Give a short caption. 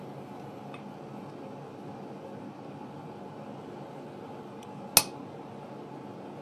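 Hammer blows on a hand punch driving through a hot mild-steel hook end on the anvil: seven sharp metallic strikes.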